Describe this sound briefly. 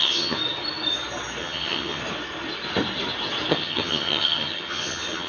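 Small birds chirping in short, high calls on and off, over a low background hiss.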